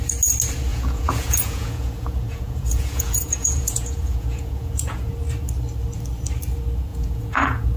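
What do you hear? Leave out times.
Small steel collet sleeves and a carbide burr being handled, set down on a bench and fitted into a router collet: scattered light metallic clicks and clinks.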